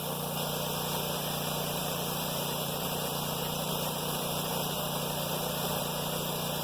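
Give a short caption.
Scag Tiger Cat II zero-turn mower's engine running steadily.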